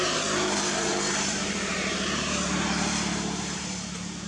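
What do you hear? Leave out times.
A motor vehicle drives past.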